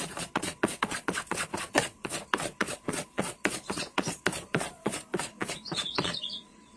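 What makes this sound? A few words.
hand plane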